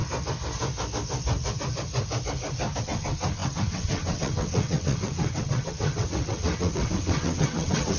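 Steam locomotive working under load, its exhaust beats coming in a fast, even rhythm over a low rumble and steady hiss.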